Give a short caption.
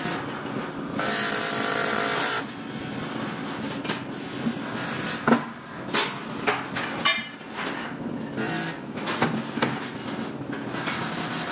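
Factory workshop noise: irregular knocks and clanks of aluminium ladder parts being handled, over a steady background noise.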